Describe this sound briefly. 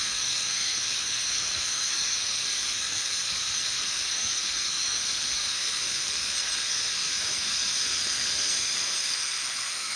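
Steady hiss of a nozzle blowing onto an end mill as it rough-mills a pocket in metal plate, with a faint low machine hum that comes and goes.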